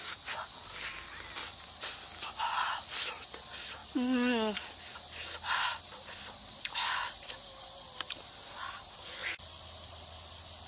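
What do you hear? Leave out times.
Night insects trilling steadily in one continuous high tone.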